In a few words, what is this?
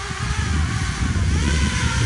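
quadcopter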